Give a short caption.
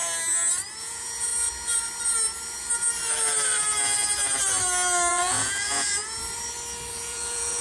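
A Dremel rotary tool with a cut-off wheel starts up and cuts into the edge of a plastic front lip spoiler, making a high-pitched whine. The pitch sags when the wheel bites into the plastic and climbs back when it eases off.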